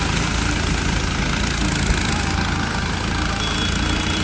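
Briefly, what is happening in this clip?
Diesel farm tractors running at low speed while hauling trolleys loaded with sugarcane past, with a steady low engine hum and road traffic.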